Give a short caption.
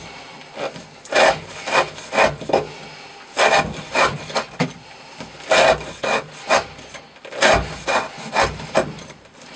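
Chris Reeve Sebenza 21 folding knife with its factory-sharpened V edge carving curled shavings off a wooden stick, a sharpness test of the edge.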